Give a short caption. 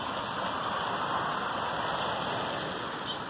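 DAF articulated lorry with a curtainsider trailer driving slowly past close by.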